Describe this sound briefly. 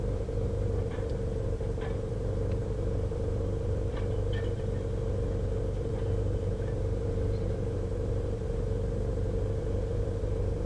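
Steady low engine hum heard from inside a vehicle cab, with a few faint knocks here and there.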